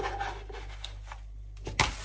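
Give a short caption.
Crepe cooking in a non-stick frying pan: light crackling with scraping and handling noises.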